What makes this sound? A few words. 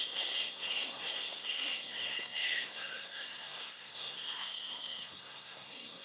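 insects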